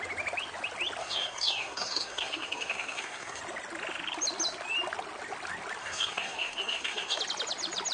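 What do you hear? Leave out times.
Domestic canary singing continuously: fast trills of repeated notes and quick rising whistled sweeps, over a steady trickle of running water.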